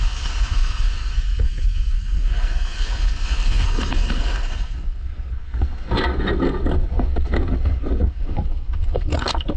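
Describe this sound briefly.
Gentle sea waves washing in and out over a GoPro in its waterproof housing at the water's edge.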